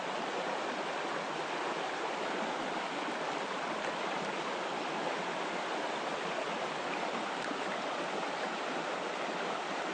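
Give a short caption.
Steady rush of a flowing river's current.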